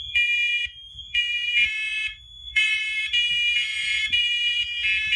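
Several smoke alarms sounding together on test. Loud, high-pitched half-second beeps come in the three-beep temporal evacuation pattern, with the units soon falling out of step and overlapping, over a steady high tone from one of them.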